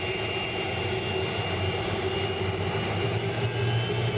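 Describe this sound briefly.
Boeing 747-400 freighter's four turbofan engines running at taxi power.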